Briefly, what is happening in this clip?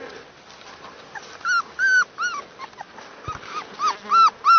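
Cane Corso puppy about a month old whining in short, high-pitched cries.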